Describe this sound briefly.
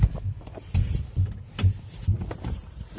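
Big-block Ford V8 of a 1968 Ford F-250 Ranger on a cold start with no choke.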